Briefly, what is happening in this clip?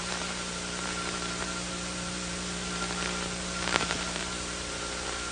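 Steady electrical hum and hiss of an old film soundtrack.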